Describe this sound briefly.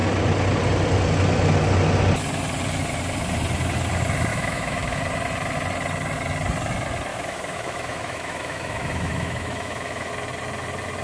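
Heavy diesel engines of a truck and a backhoe loader running during an attempt to tow the sand-stuck truck free.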